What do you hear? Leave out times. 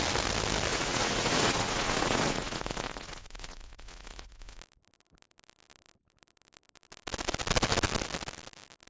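Extremely loud, heavily distorted noise like static.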